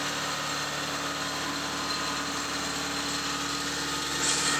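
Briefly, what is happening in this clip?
Caterpillar C4.4 four-cylinder diesel engine of a power unit running.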